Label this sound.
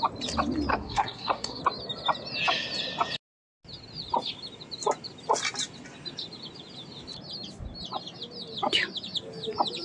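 chickens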